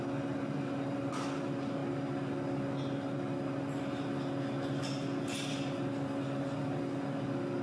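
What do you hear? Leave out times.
Bar glassware and tools clinking and knocking now and then.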